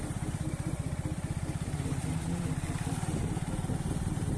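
Motorcycle engine running steadily under way, its rapid, even firing pulse close to the microphone.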